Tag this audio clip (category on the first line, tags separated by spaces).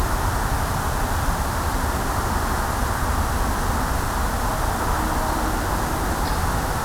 Soundscapes > Nature
raspberry-pi phenological-recording nature meadow alice-holt-forest natural-soundscape soundscape field-recording